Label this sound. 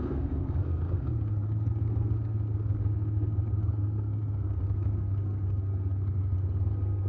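car engine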